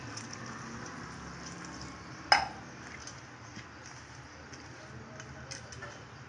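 A hand stirring and rubbing wet flattened rice (poha) in a steel strainer, a soft squishing rustle of the soaked flakes. About two and a half seconds in, one sharp metal clink against the steel vessel, the loudest sound.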